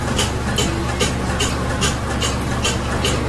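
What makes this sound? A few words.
cuckoo clock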